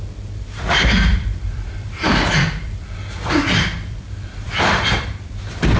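A karateka's sharp breaths out, one with each technique of the Heian Nidan kata: five short bursts about a second and a quarter apart, each with a low thud.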